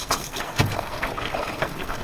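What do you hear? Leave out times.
Water splashing and lapping around a fishing boat in short irregular splashes.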